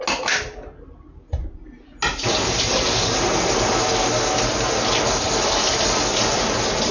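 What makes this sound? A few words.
faucet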